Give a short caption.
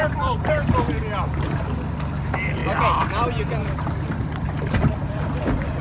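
Indistinct voices calling out over a steady low rumble of a boat under way on open water.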